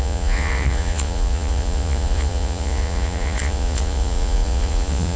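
Steady electrical hum and room tone from the recording setup, with a few faint clicks. A brief mouth or breath sound comes just before the end.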